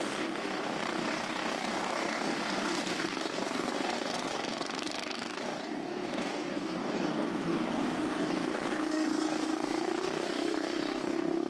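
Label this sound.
lawn mower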